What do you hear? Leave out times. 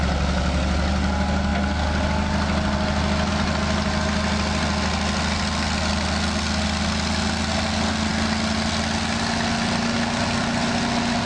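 Caterpillar 988 wheel loader's diesel engine running steadily as the loader drives through water and mud.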